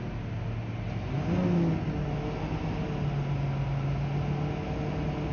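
Semi truck's diesel engine heard from inside the cab as the truck pulls slowly onto a truck scale: a steady drone that rises briefly about one and a half seconds in, then settles back to an even pitch.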